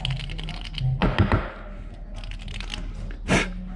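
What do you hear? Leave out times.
Small bolts and parts being handled by hand: a run of light clicks and taps.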